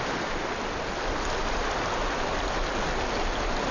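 Small mountain stream flowing over rocks: a steady rush of water.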